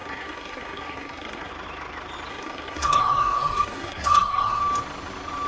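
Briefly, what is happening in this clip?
A vehicle engine runs steadily.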